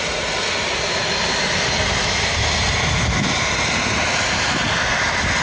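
Airplane engines passing, a steady roar that swells to its loudest around the middle and then eases slightly. A few short low thumps come about halfway through.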